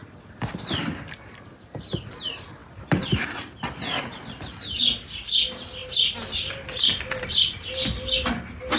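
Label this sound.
birds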